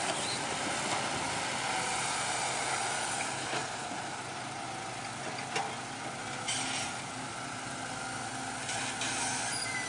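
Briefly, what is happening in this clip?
Kobelco hydraulic excavator's diesel engine running steadily as it works, with a dump truck's engine idling, and several short sudden crashes as loads of soil and rocks drop into the truck's bed.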